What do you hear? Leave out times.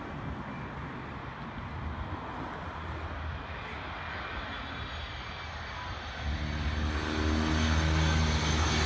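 Boeing 737-500 passing low overhead on final approach.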